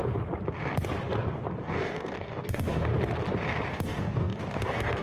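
Many fireworks going off at once: a dense run of bangs and pops over a steady low rumble, with several sharper cracks standing out.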